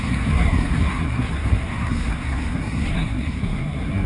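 Steady rumble of wind buffeting the microphone and water rushing past an offshore sportfishing boat under way, with the drone of its Mercury outboard motors.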